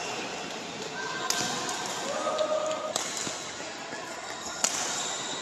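Badminton racket strings striking a shuttlecock in a rally, five sharp hits spaced about one and a half to two seconds apart, with voices in the background of a large hall.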